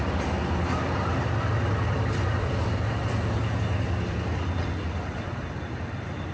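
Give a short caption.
Diesel locomotive of a Vietnam Railways passenger train running past close by along the platform.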